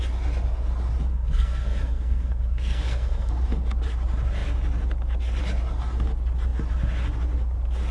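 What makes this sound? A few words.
squeegee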